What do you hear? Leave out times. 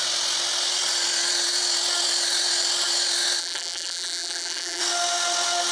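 CNC wood router spindle running at speed while its bit carves a relief into a wooden door panel.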